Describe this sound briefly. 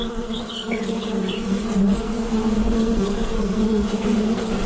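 A mass of honeybees buzzing together at a hive: a steady, dense drone that swells and dips slightly.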